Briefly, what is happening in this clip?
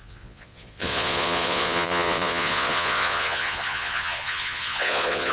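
Water pouring into a hot wok over a wood fire, sizzling loudly as it hits the metal.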